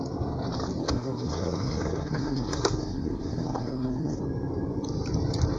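Steady low running hum of the Range Rover heard inside its cabin, with a few light clicks and rustles as the steering wheel is turned.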